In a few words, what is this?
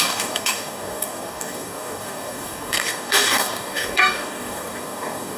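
cutlery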